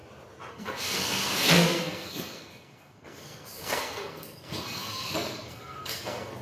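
Scraping and bumping of a large ceiling panel being pushed up and fitted against the metal ceiling framing, in uneven bursts, the loudest about one and a half seconds in.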